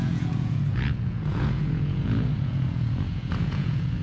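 A motor vehicle engine running at a steady speed, with a few brief clattering knocks over it.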